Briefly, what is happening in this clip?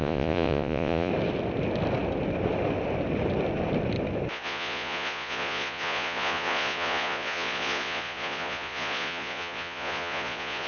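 Wind buffeting the microphone of a helmet-mounted camera on a road bicycle at speed, a steady rushing roar.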